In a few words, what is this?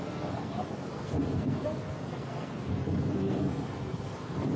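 wind noise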